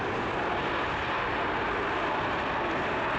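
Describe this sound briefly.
Boeing 737 MAX 8-200 jet airliner's CFM LEAP-1B engines on landing.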